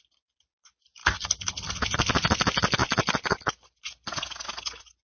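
MRE peanut butter pouch being torn open, a rapid plastic crackle. It comes in two bursts: one about two and a half seconds long starting near a second in, then a shorter one about a second later.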